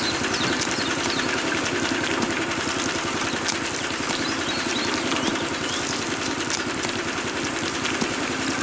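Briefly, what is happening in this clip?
Small motor running steadily, with a few sharp clicks scattered through it.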